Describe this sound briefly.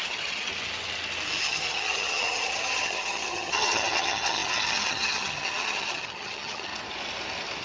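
Rail King toy train running around its plastic track.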